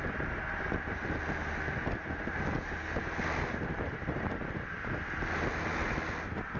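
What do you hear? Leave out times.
Renault Mégane RS 250 Cup's 2.0-litre turbocharged four-cylinder engine running at track speed, its note rising and falling with the revs, under heavy wind buffeting on the microphone.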